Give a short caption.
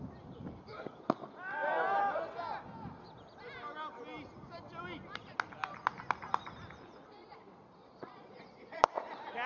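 Indistinct calls from cricket fielders.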